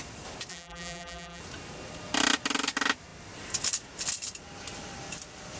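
Clinks, knocks and clatter of hand tools and hardware being handled. About two and a half seconds in comes a loud, harsh burst lasting under a second.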